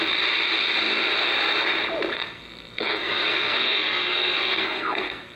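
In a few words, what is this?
radio static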